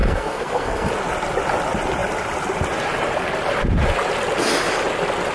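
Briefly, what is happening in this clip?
Small mountain creek running over rocks: a steady rush of flowing water.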